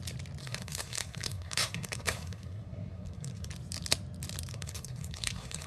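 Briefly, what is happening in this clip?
Foil wrapper of a Pokémon Shining Legends booster pack crinkling and tearing as it is ripped open by hand, a steady run of sharp crackles.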